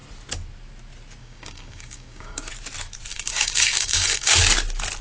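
Foil wrapper of a Topps baseball card pack crinkling and tearing as it is opened by hand, starting about three seconds in after a few faint handling ticks.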